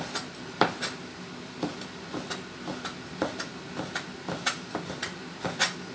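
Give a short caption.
Chinese cleaver chopping fresh coconut meat into strips on a plastic cutting board.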